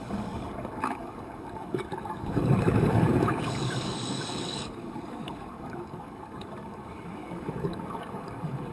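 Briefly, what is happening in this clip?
Scuba diver breathing through a regulator underwater, heard through the camera housing: about four slow breaths, each a rush of exhaled bubbles and a short hissing inhale.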